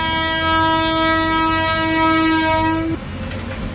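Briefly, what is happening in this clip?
Train horn sounding two long, steady blasts.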